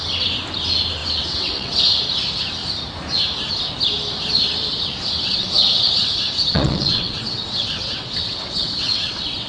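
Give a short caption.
Small birds chirping continuously in quick, high-pitched repeated notes, over a low steady hum.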